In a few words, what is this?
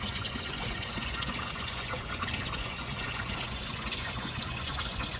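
pond water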